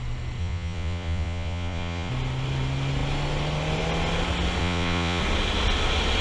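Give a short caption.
Sport motorcycle engine under way, heard over heavy wind rumble on the microphone.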